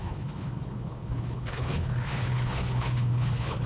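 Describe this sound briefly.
A low steady hum whose pitch steps down now and then.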